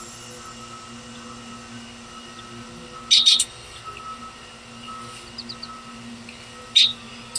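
Female red-winged blackbird chirping: a quick pair of brief calls about halfway through and a single call near the end, over a faint steady hum.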